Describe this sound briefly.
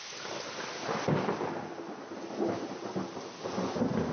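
Steady heavy rain falling on trees and ground.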